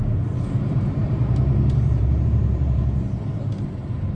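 Car engine and road noise, a steady low rumble that swells about a third of the way in and eases off near the end.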